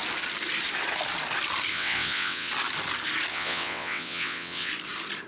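Two Hot Wheels die-cast stock cars, a Ford Thunderbird Stocker and a Chevy Monte Carlo, rolling at speed down a long gravity race track: a steady rushing hiss of small wheels on the track that cuts off suddenly near the end.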